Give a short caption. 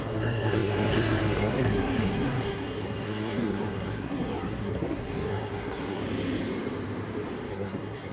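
NJ Transit Comet IV passenger coaches rolling into a station close by.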